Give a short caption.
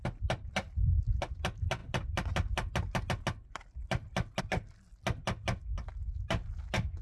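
A metal spoon and a hand clicking and scraping against a metal cooking pot in quick, uneven strokes as rice is mixed, over a steady low rumble.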